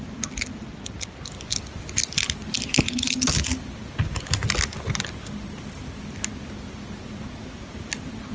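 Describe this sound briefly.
Handling noise of polished gemstones and a bead bracelet.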